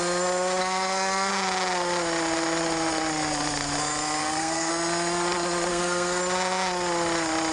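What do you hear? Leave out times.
Racing kart engine at race pace.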